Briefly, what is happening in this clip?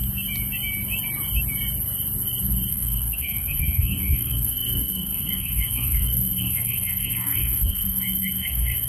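Evening outdoor ambience: birds chirping in short, scattered calls over a steady high-pitched hum and a low rumble.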